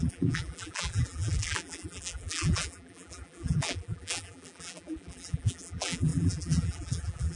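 Metallic foil gift-wrap crinkling and rustling as it is folded and pressed around a gift by hand, with irregular sharp crackles over soft low bumps of handling.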